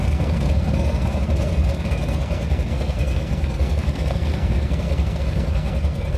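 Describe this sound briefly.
Engines of classic and muscle cars rumbling at low speed, one car after another. First comes a classic Chevrolet pickup's engine idling steadily.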